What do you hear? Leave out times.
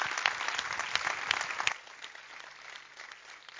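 Audience applauding. The clapping builds and holds.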